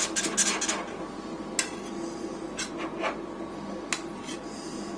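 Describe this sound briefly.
Metal spatulas scraping across the stainless-steel cold plate of a rolled ice cream machine, pushing frozen ice cream up into rolls in several bouts of quick scraping strokes. Under it the machine runs with a steady hum.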